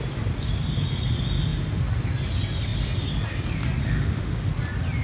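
Outdoor ambience: a steady low rumble with a few faint bird calls, short whistles and falling chirps scattered through it.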